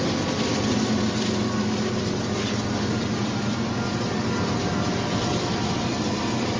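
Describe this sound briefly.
Diesel locomotive sound.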